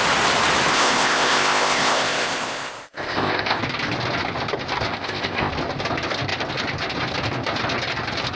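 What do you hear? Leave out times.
Heavy downpour of rain mixed with hail, a dense steady hiss.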